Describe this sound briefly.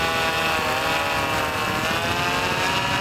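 Whine of a remote-control blimp's ducted propeller motor, heard close up, its pitch rising and falling again and again as the motor speeds up and slows.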